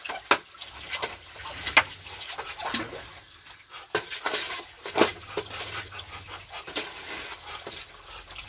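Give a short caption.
Irregular clicks, knocks and scrapes from duck feed being mixed by hand in a container, ending in a quick run of louder knocks.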